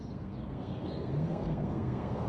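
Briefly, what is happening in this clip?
Small birds chirping in quick repeated notes over a steady low rumble of distant traffic.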